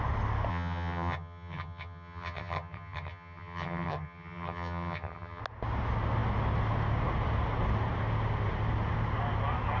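A motorcycle engine idles steadily under street traffic. Partway through, the sound drops to a quieter stretch of several sharp clicks and knocks as a GoPro camera is handled and switched back on, and then the idling returns.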